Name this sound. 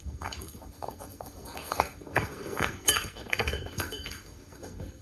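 chopsticks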